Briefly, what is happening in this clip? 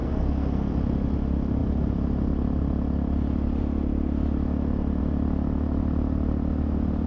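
Motorcycle engine running steadily at cruising speed with heavy wind rush over the microphone. The engine note holds a constant pitch throughout.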